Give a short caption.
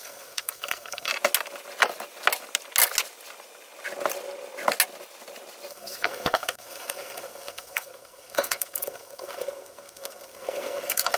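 Hands working electrical wire into an open metal breaker panel: irregular clicks, taps and rustles of wires and parts being handled.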